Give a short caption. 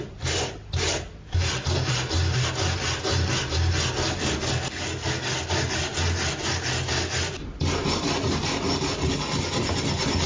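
Hand wire brush scrubbing rust off the steel jaw of an old adjustable wrench, in fast back-and-forth strokes.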